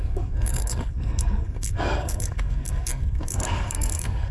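Wind rumbling on the microphone, with scattered light clicks and rustles from handling a fishing rod and spinning reel.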